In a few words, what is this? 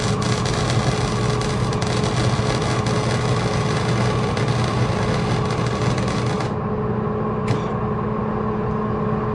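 welding arc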